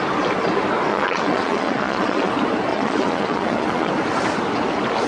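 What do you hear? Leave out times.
Steady harbour ambience: an even wash of water and wind noise.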